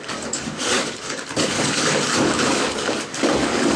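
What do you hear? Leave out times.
Handling noise as cardboard boxes and a wooden board are moved on a gritty concrete floor.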